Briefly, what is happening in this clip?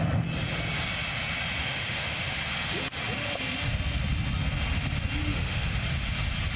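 A jet truck's jet engine running with its afterburner lit.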